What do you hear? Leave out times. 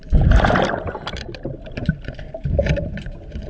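Underwater breathing through a scuba regulator.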